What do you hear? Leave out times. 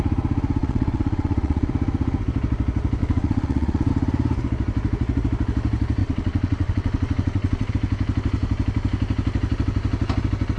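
Motorcycle engine running steadily while riding.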